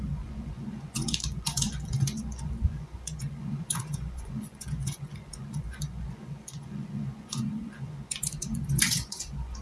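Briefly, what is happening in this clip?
Scattered light clicks and taps from handling iPad 2 parts, the LCD panel and glass digitizer being fitted back into the housing.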